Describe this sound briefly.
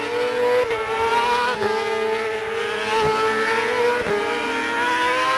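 Pack of superbike racing motorcycles at high revs, many engines overlapping in a continuous, loud drone whose pitch wavers up and down as the bikes accelerate and pass.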